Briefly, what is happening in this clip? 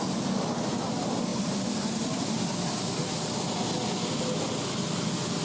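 Automatic car wash's high-pressure underbody jets spraying water up under a car: a steady hiss of spray over the even hum of the machine.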